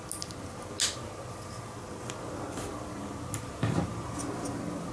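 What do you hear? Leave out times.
Plastic Lego bricks clicking as they are pressed together by hand.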